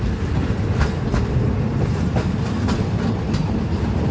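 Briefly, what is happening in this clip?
Passenger coaches of a Thai ordinary (third-class) train rolling along the track: a steady low rumble of wheels on rail, with scattered clicks as the wheels cross rail joints.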